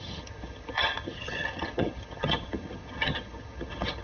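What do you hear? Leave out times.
Screwdriver loosening a small hose clamp on a snowmobile air box: small irregular metal clicks and ticks as the clamp screw is turned.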